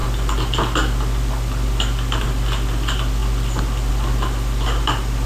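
Computer keyboard typing: irregular key clicks, a few a second, over a steady low hum.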